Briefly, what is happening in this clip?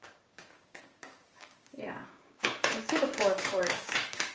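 A deck of tarot cards being shuffled by hand.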